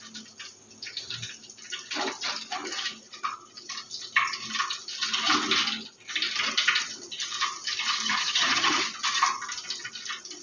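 Hot oil sizzling and crackling in a wok as fried tofu is lifted out and drained in a wire strainer over the pan.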